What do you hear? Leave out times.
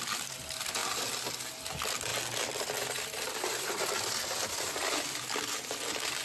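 Close-up ASMR trigger sounds: a dense, continuous run of small clicks and rattles from small hard objects.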